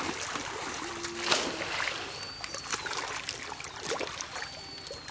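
Wet splashing and slapping as a fishing net is dragged through mud and shallow water, the loudest splash about a second in. A thin high whistling call sounds three times, about two seconds apart.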